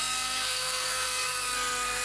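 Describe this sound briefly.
Makita cordless track saw running along its guide rail, cutting through wood with a steady whine.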